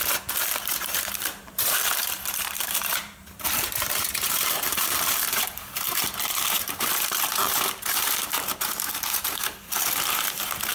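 Aluminium foil crinkling and crackling as hands fold and crimp it shut into cooking parcels, in uneven runs with a few short pauses.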